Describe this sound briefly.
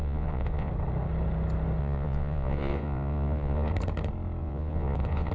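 Exhaust of a tuned Mercedes-AMG E63 (W212) twin-turbo V8, heard from beneath the rear bumper while driving.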